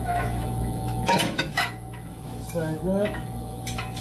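A wrench clinking against metal fittings while working at the exhaust's oxygen sensor: a few sharp metallic clinks, the loudest a little over a second in.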